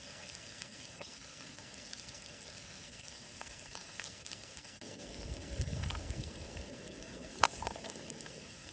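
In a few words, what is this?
frying pan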